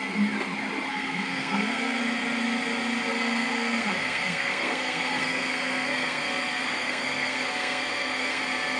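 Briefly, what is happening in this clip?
CNC 3018 engraving machine running a laser engraving job: a steady hum, over which the stepper motors whine, their pitch rising and falling as the axes speed up and slow down between moves.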